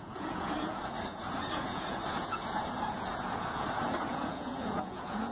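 Lonking wheel loader's diesel engine running steadily while it dumps its bucket into a dump truck and backs away.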